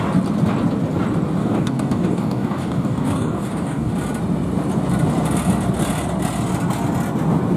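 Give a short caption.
Freight train of hopper wagons rolling past: a steady rumble and rattle of wheels on rail.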